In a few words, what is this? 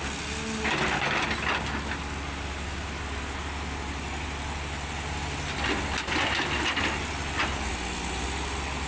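excavator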